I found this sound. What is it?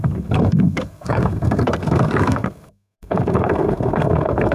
Water and bubbles pressuring through tube
Water being pushed back and forth through a tube interacting with air bubbles to make weird sounds.
For the geeks:
pipe, gurgle, drain, bubbling, thick, stream, water, blood, bubbles, flow, fluid, liquid, tube, gargling, pressure, air